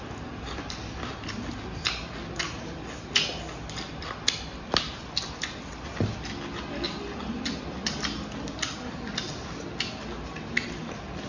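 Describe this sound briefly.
Close-up eating sounds of two people chewing and smacking their lips over a meal of noodles and curry.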